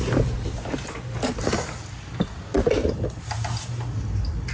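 Handling noises as a camera is moved and set down: soft rustling over a low steady hum, with two sharp knocks close together about three seconds in.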